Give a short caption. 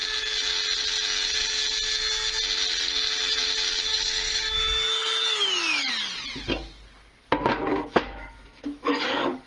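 Dremel rotary tool with an eighth-inch ball-nose carbide end mill running at high speed, a steady high whine, as it grinds out a crack in a two-stroke dirt-bike crankcase half to cut a channel for a weld. A few short scrapes break in as the bit bites.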